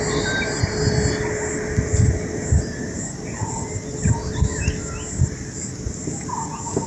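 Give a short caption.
Insects chirping in a steady, evenly pulsing high trill, with scattered low thumps and knocks.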